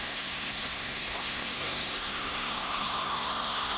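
High-speed dental drill and suction running in a patient's mouth while a cavity is drilled out: a steady hiss, with a thin high whine joining about halfway in.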